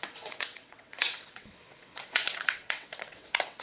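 Metallised anti-static bag crinkling in the hands as it is picked up and handled, in irregular sharp crackles.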